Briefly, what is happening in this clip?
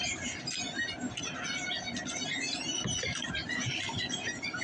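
Chewing and lip-smacking very close to the microphone while eating breaded chicken nuggets: a steady stream of wet, crackly mouth clicks and smacks, with a few louder smacks.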